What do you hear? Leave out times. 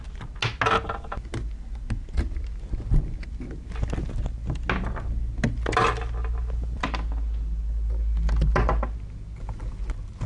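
Irregular clicks, taps and scrapes of metal hand tools picking and prying at a heavily rusted, crusted antique meat grinder, with a few louder knocks.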